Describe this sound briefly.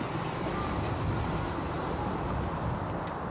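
Miniature railway train rolling away along the track, its wheels running on the rails in a steady rumble that fades gradually as it recedes, with a few faint clicks.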